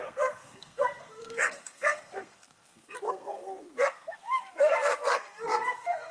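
Several penned sled dogs barking and yowling, short calls overlapping with some that slide up and down in pitch, busiest past the middle.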